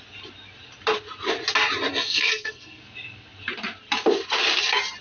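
Kitchen utensils and containers clinking and clattering in two short spells, one about a second in and one about four seconds in.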